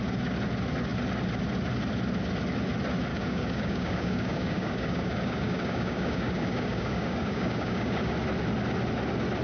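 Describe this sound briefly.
New Holland CS640 combine harvester running steadily while cutting standing wheat: a loud, even drone of engine and threshing machinery with no break.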